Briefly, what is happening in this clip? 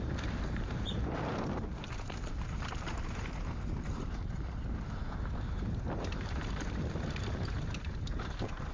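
Wind rushing over a GoPro's microphone with the rattle and knocking of a downhill mountain bike and its tyres over a dusty dirt trail at speed.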